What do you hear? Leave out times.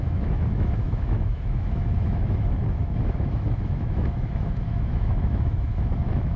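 Steady wind noise buffeting the microphone, a dense low rumble.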